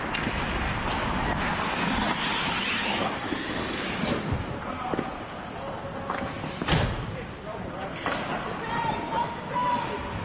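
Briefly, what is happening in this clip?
Hockey skate blades scraping and carving on the ice during play.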